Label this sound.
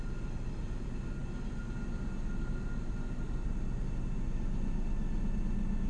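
rumble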